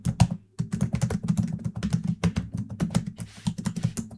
Sound effects > Objects / House appliances
Typing With Long Nails
The sound of someone with a manicure typing on a keyboard.
clicks, laptop, type, fingers, macbook, clicking, typing, nails, mouse, writing, secretary, touchpad, keyboard, computer, click, office